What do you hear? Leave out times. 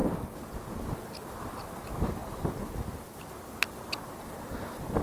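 Wind gusting on the camera microphone in irregular rumbling bursts, with faint scattered clicks from handling the fish grippers and tackle.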